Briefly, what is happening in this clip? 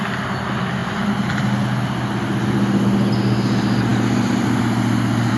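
A motor engine hums steadily in the distance over a wash of outdoor background noise.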